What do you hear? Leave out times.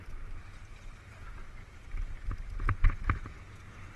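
Mountain bike rolling fast down a dirt singletrack, heard from the rider's camera: steady wind rumble on the microphone and tyre noise.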